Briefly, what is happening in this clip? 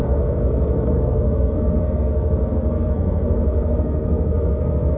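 ÖBB diesel railcar's engine and running gear drone steadily, heard from inside the driver's cab.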